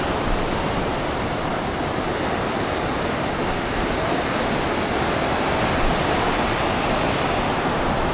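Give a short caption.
Ocean surf breaking and washing as a steady hiss of white water.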